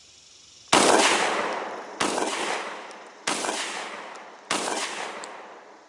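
Four shots from an SDS Titan TTF-12 semi-automatic 12-gauge shotgun firing 2¾-inch number 4 buckshot. The shots are evenly spaced about a second and a quarter apart, and each is followed by a fading echo.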